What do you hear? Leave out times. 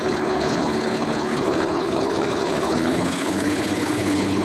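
John Deere 7920 tractor's six-cylinder diesel running hard through an open exhaust pipe while pulling a laser land leveler loaded with soil. The engine note rises and falls a few times as the load changes.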